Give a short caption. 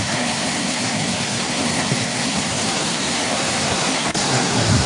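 Waterfall pouring into a plunge pool: a steady rush of falling water.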